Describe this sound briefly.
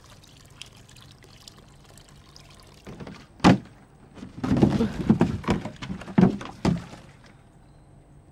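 Water pouring faintly from a plastic jerry can into a jar.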